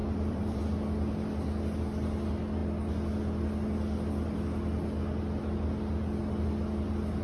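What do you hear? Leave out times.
Steady ambient hum of a Taiwanese apartment lane: a constant low mechanical drone with a steady pitched tone in it, over a soft even hiss, unchanging throughout.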